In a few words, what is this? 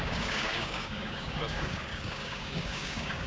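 boat motor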